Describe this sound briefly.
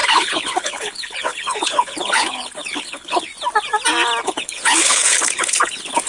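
A flock of chickens clucking continuously while pecking at scattered corn.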